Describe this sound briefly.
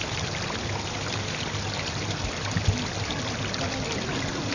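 Small garden rock waterfall: water pouring steadily off a flat stone ledge and splashing and trickling down over rounded rocks.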